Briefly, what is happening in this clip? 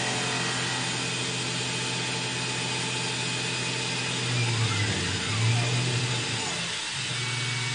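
Tormach 1100 CNC mill's spindle running a Tormach Superfly face mill at 2500 rpm across a metal plate on a light facing pass, a steady machining hum with a pulsing low drone.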